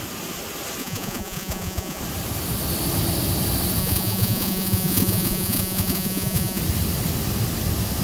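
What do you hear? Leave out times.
New Holland CR9.90 combine harvester running steadily while harvesting corn, with engine and machinery noise.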